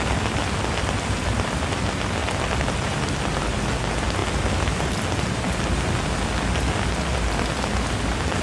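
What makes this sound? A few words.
rain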